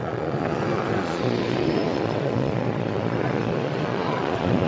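Steady rushing jet-aircraft noise with a low drone, swelling slightly at first and then holding steady.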